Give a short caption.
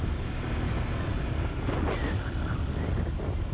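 Motorbike riding at speed on an open highway: engine running steadily under heavy wind noise buffeting the microphone.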